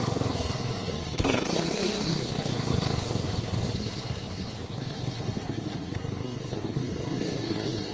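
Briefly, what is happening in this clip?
Speedway motorcycles' single-cylinder engines revving up and down, their note rising and falling as bikes circle the track.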